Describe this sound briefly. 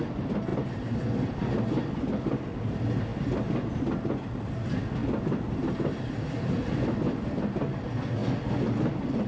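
Seibu Railway electric trains passing over a level crossing, wheels clattering over the rail joints.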